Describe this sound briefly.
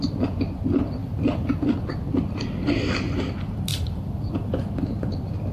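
Close-miked chewing and biting of crispy funchoza glass-noodle salad with chicken and raw vegetables, with many sharp crunches scattered throughout.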